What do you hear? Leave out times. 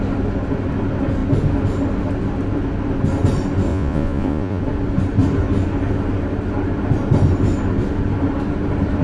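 Train wheels running on the rails, heard from inside a carriage vestibule: a steady low rumble with scattered knocks and rattles.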